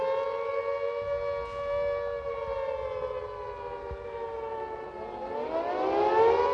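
Air-raid siren wailing on a two-note chord: it winds up to a steady pitch, sags a little, then winds up again about five seconds in.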